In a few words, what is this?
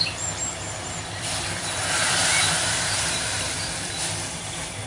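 pouring water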